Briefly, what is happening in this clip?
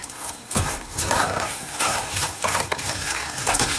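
A metal spoon stirring sugar, almonds and honey in a stainless steel pot on a gas burner as the sugar melts. It scrapes through the mixture and knocks against the pot several times.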